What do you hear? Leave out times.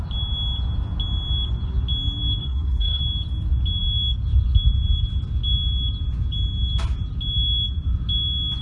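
School bus backup alarm beeping.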